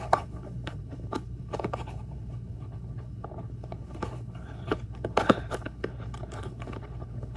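Fingers and fingernails scratching and picking at a cardboard model-aircraft box while prying its end flap open: scattered light scrapes and clicks, with a sharper click just after the start and a few more about five seconds in.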